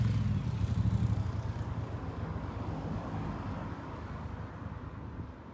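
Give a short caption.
Triumph Bobber's 1200 cc parallel-twin engine running close by.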